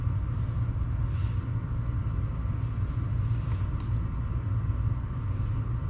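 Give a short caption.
Steady low rumble with a faint hum underneath.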